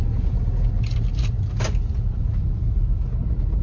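Car cabin sound while driving: steady low engine and road rumble, with a few short light clicks about one to two seconds in.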